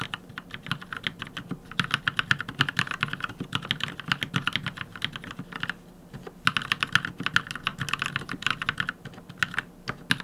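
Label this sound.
mechanical keyboard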